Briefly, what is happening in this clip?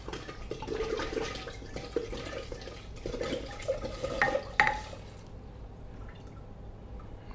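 Alcohol pouring from an upturned glass bottle into a glass jar of mushrooms, the liquid noise rising and falling unevenly as it fills.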